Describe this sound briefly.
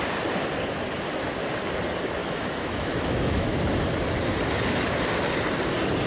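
Sea surf breaking and washing on the shore.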